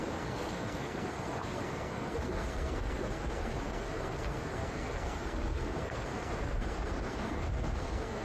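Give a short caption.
Steady rush of a flowing river.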